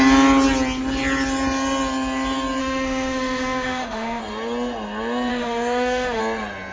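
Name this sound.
snowmobile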